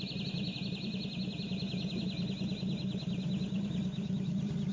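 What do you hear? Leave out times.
MH-1 helicopter engine running at a steady held RPM with the rotor turning.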